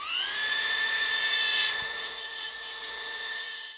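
A small high-speed motor spins up with a rising whine, then runs at a steady high pitch. A rougher, uneven noise joins it from about halfway through, and it cuts off abruptly at the end.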